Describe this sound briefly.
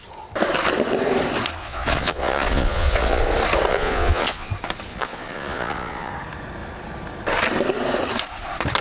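Skateboard rolling over pavement, its wheels running with a steady rumble that is broken by sharp clacks of the board striking the ground. The rolling cuts off and starts again several times, across separate takes.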